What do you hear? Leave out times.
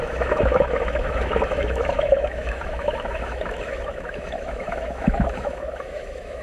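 Pool water churned by a swimmer's front crawl strokes and kick, picked up by a camera in the water.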